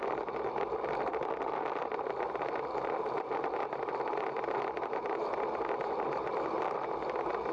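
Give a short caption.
Steady rushing noise of wind and road, unbroken.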